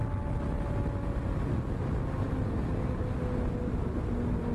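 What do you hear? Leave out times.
Motorcycle engine at motorway cruising speed.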